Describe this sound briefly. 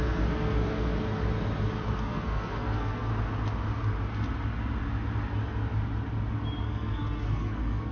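Claas Arion 650's 6.8-litre six-cylinder diesel engine idling steadily with a low rumble, slowly getting a little quieter.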